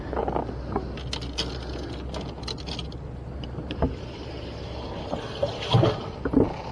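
Scattered light clicks and taps of handling gear on a bass boat's deck, then the livewell hatch being opened, with a sharp knock about six and a half seconds in as the loudest sound.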